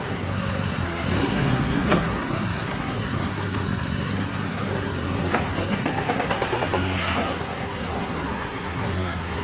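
Jaguar E-Type's straight-six engine running at low revs as the roadster creeps along and stops, a steady low drone. About five and a half seconds in, a quick run of rattling clicks, roughly ten a second, lasts about a second.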